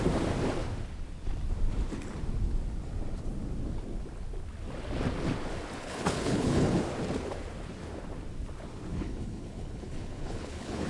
Soundscapes > Nature
WATRSurf-Gulf of Mexico Predawn Beach, calm surf 530AM QCF Gulf Shores Alabama Zoom H3VR
Gulf of Mexico Beach, Gulf Shores, Alabama, predawn. Waves, wind.
beach, field-recording, gulf, surf, waves, wind